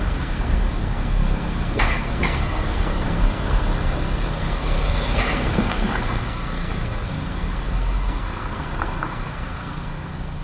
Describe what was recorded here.
In the square of the temple, Bird call, Garbage truck arrived, traffic sound, Primary school information broadcast, Binaural recordings, Sony PCM D100+ Soundman OKM II